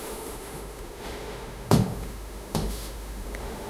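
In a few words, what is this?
knocks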